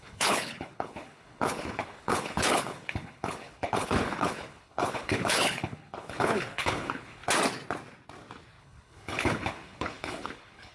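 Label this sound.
shotgun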